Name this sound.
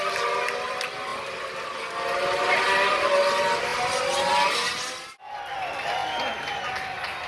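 race car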